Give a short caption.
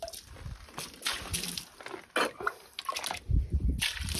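Water scooped from a bucket and thrown against a rough stone wall in repeated, irregular splashes, with sloshing and dripping between them.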